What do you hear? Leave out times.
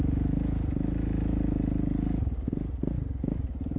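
KTM 690 Enduro R's single-cylinder engine running under way on a gravel road, with road and wind noise.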